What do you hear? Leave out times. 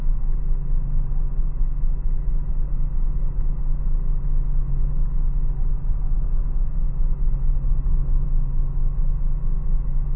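Robinson R44 helicopter's six-cylinder Lycoming piston engine and rotors running steadily in cruise flight, heard inside the cabin as a loud, even low hum with a faint regular pulse.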